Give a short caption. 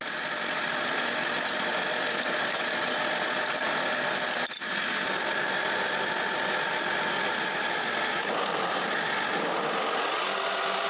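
Metal lathe running with a steady whine of several tones from its gearhead, while the cutting tool turns a pointed centre on a steel piece in the chuck.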